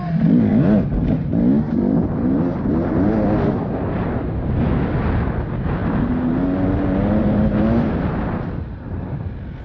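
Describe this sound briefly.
Enduro motorcycle engine heard close up from the bike, revving hard again and again.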